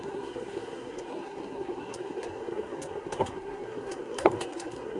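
Pressurized gasoline camp-stove burner running with a steady roar. A few sharp clinks of metal cookware are heard near the end, the loudest about four and a half seconds in.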